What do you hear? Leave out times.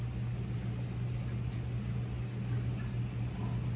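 Aquarium air pump humming steadily, with air stones bubbling in the tank.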